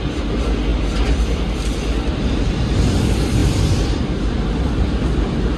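Pressure-wash wand spraying water onto the car's windshield and body, heard from inside the car over a steady low rumble. The spray is loudest and hissiest about two and a half to three and a half seconds in, when it sweeps across the windshield.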